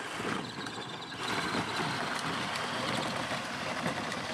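Battery-powered kids' ride-on toy ATV driving along a rough asphalt path: a loud, steady grinding rumble from its hard plastic wheels rolling over the surface and its electric drive running.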